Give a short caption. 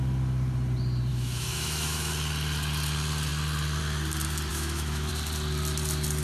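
A compact excavator's diesel engine and hydraulic flail mower running with a steady drone.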